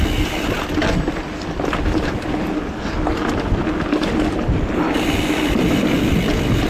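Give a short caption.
Mountain bike being ridden on a dirt trail: steady rolling tyre and drivetrain noise with scattered rattles and knocks as the bike goes over bumps.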